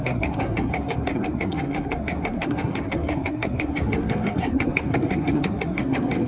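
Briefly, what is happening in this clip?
Diesel train's engine running steadily, heard inside the driver's cab as it travels along the line: a continuous drone with a fast, even pulse.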